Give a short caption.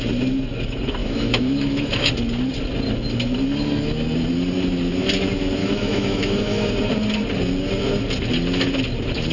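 Mazda RX-7's 13B rotary engine, heard from inside the cabin, revving up and dropping back over and over through gear changes and throttle lifts under hard driving on dirt. Scattered clicks and knocks come through the car's body.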